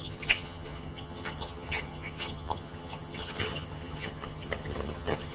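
Close-miked chewing of a mouthful of kaya toast: soft crunches and wet mouth clicks, with a sharper click about three-quarters of half a second in and another near the end.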